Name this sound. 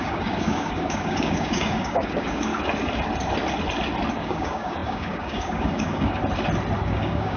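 motorhome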